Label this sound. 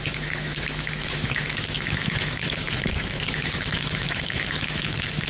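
applause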